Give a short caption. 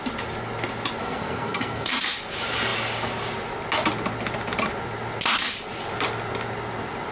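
Pneumatic brad nailer driving 1¼-inch galvanized brads into the bat house's wooden front panels.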